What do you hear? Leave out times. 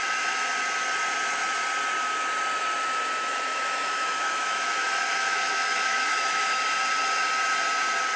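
Handheld hot-air dryer running steadily, drying wet craft paste on paper. It makes an even rushing blow with a thin constant whine.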